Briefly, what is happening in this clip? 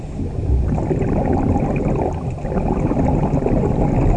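Scuba diver breathing through a regulator underwater.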